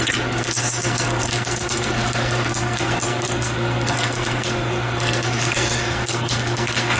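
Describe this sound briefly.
Plastic candy wrapper crinkling and rustling in short irregular clusters with small clicks as it is handled, over a steady low hum.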